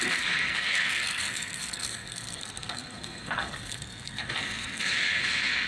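Clear plastic wrapping on a door handle crinkling and rustling as it is handled, with a few light clicks. It comes in two stretches: one at the start and one from about four and a half seconds in.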